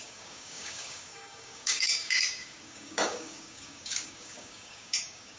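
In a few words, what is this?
spoon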